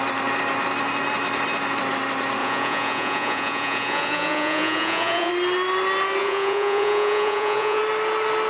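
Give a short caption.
Whisper Mill electric grain mill grinding wheat berries into flour: a steady high motor whine.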